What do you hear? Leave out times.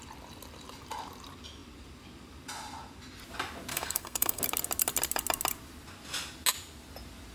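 Water dripping and pouring over a steady low hum, with scattered sharp clicks.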